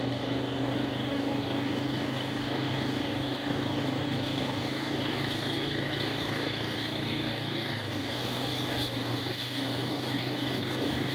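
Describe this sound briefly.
Small off-road vehicle's engine running steadily at low driving speed.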